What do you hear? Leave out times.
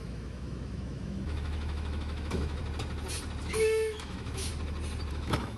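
Autocar ACX front-loader garbage truck with a Curotto-Can arm.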